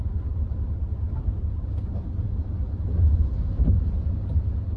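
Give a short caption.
Cabin noise inside a Hyundai HB20 1.6 automatic in slow traffic: a steady low engine and road rumble.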